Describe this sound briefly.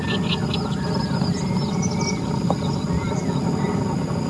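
Birds calling over a steady low background noise.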